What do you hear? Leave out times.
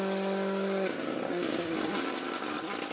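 Rally car engines at full throttle, the engine note climbing through each gear with quick breaks at the upshifts, as a series of cars pass one after another.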